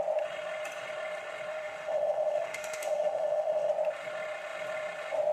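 Electric gear motors of a Huina radio-controlled toy excavator whining as the boom and bucket move. A lower-pitched whine alternates with a higher-pitched one every second or two as different functions run, and there is a short burst of rapid clicks about two and a half seconds in.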